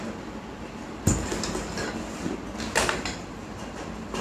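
Knocks and rustling from handling a camera bag and its gear, with a sharp knock about half a second in and another about two and a half seconds in.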